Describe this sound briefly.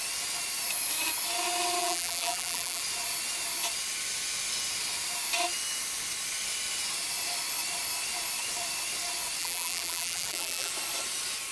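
Corded electric chainsaw cutting through a thick wooden slab, its motor whining steadily as the chain rasps through the wood.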